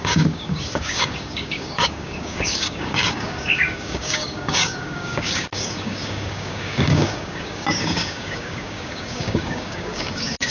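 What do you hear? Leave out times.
Kitchen knife chopping tomatoes and peppers on a wooden chopping board.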